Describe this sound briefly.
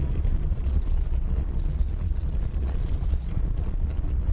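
A car driving on a dirt road, heard from inside the cabin: a loud, deep, steady rumble of tyres and road noise that runs on without change.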